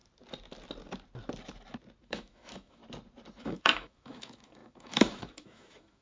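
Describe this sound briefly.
A cardboard shipping box being opened by hand: tearing and rustling of cardboard and packaging, broken by several sharp knocks and bumps as the inner box is handled and lifted out of its foam end caps.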